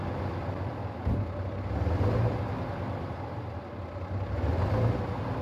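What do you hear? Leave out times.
Star 200 truck's cold six-cylinder diesel running at a fast idle just after a winter cold start.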